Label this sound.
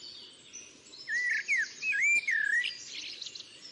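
songbird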